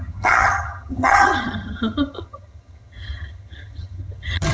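Small white fluffy dog barking twice, short sharp barks about half a second and a second in, then a quiet pause. Near the end a steady noisy hum cuts in abruptly.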